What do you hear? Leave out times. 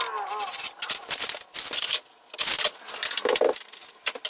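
Tools and materials being handled on wooden stairs: scattered clicks, knocks, light clatter and scrapes.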